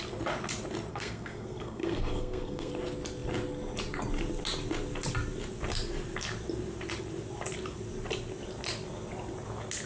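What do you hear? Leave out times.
A person chewing and biting mouthfuls of puri and curry, a steady run of small mouth clicks and smacks.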